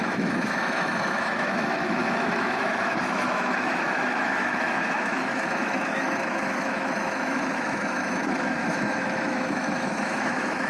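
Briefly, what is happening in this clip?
Diesel engine of a compact Long King wheel loader running steadily while the machine works, its note shifting slightly up and down.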